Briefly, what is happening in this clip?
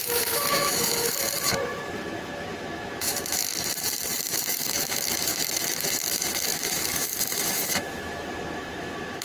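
Stick (arc) welding on a metal pipe.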